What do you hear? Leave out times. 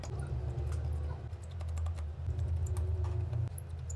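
Precision screwdriver clicking and scraping against the tiny screws and metal connector bracket inside an iPhone 11 Pro Max as the screws are undone: a scatter of light, irregular ticks. A steady low rumble runs underneath.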